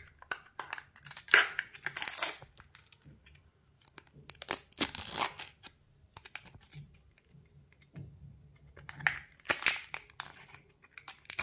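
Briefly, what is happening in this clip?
Printed foil lids being peeled off small plastic chocolate-cream cups.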